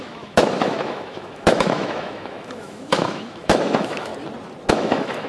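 Magnum Series Seattle Sensation firework shooting shot after shot: about seven sharp bangs, irregularly spaced half a second to a second and a half apart, each one trailing off before the next.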